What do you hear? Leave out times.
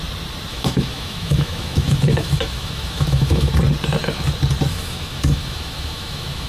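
Typing on a computer keyboard: faint, irregular runs of keystrokes with a few sharper single clicks.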